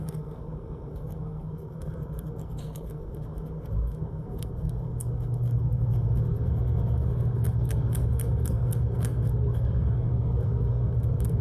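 Long acrylic fingernails and a pointed pick scratching a dry, flaking scalp between braids close to the microphone: crisp clicking scratches that come thicker in the second half. A low steady hum comes in about four and a half seconds in.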